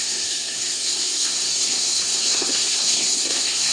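Water running steadily from a tap into a sink, an even hiss, with a light knock near the end.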